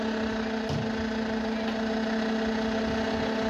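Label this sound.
motor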